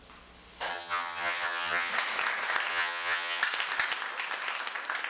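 Audience applause that breaks out about half a second in and keeps going: many hands clapping, with one pair of hands clapping close by.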